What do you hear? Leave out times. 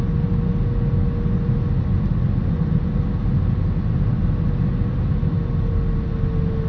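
Jet airliner landing, heard from inside the cabin: a steady engine and airflow rumble with an engine tone that sinks slightly in pitch.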